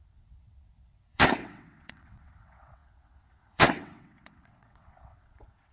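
Two single rifle shots from an 11.5-inch-barrel AR-15 short-barreled rifle, about two and a half seconds apart, each trailing off in an echo. About two-thirds of a second after each shot comes a faint, short metallic ring, typical of a distant steel target being hit.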